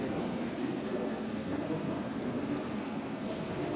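Model train running along the layout's track, a steady rolling rumble, over the murmur of visitors talking.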